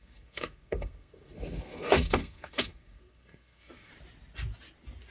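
Close handling noise: a few soft clicks and a burst of rustling about two seconds in, as a finger rubs and presses a cat's paw pads and fur right at the microphone.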